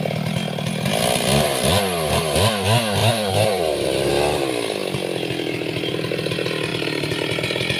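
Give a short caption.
Two-stroke chainsaw with a long bar being started.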